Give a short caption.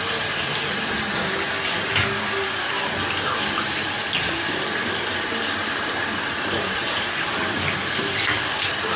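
Water running steadily from a bathroom sink tap, with a few short knocks now and then.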